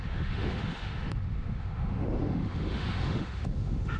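Heavy wind buffeting on the microphone of a moving vehicle, over a steady engine and road rumble, with two sharp clicks. A horn starts sounding near the end.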